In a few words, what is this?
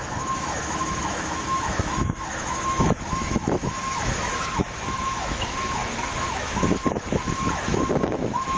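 siren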